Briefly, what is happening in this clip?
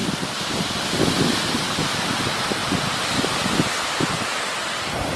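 Waves washing onto a sandy beach in strong wind, with gusts buffeting the camcorder's built-in microphone as low rumbles.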